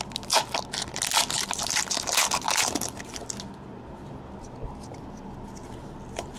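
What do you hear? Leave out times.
A trading card pack wrapper being torn open and crinkled by hand.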